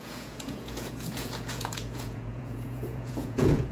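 Vinyl LP jackets and sleeves being handled and swapped: soft rustling and light clicks, then a single sharp thump about three and a half seconds in, over a steady low hum.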